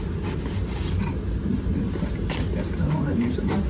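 Knife blade slitting the packing tape along the seam of a cardboard box, a scratchy scraping with a few sharp crackles, the loudest about two and a half seconds in. A steady low hum lies underneath.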